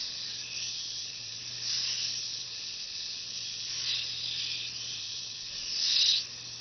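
Chatter ring whirring as its beads are kept circling the wire ring, which is held level: a steady metallic hiss that swells about every two seconds and is loudest near the end.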